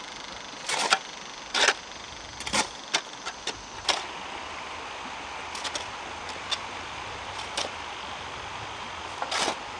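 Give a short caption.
Steel shovels scraping and scooping into a pile of sand and cement being mixed dry.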